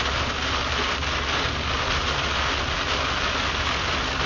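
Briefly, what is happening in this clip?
Steady wash of heavy rain on a moving car, heard from inside the cabin, mixed with tyre noise on the flooded road and a low engine hum underneath.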